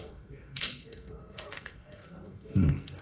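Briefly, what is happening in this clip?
Pokémon trading cards being handled and flicked through by hand: soft rustling and light clicks of card on card.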